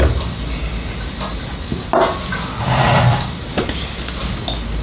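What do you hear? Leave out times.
An Aeropress coffee maker being handled and its plunger pressed down into a glass carafe: small clicks and knocks of plastic and glass, with liquid trickling and a hiss. A few short high beeps come through.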